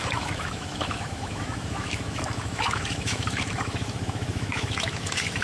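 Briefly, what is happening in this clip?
Hands and feet sloshing and squelching in shallow muddy water, with many short, irregular splashes.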